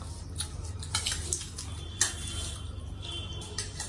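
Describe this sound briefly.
Spoons and forks clinking and scraping against metal plates as several people eat noodles, in scattered light clicks over a steady low hum.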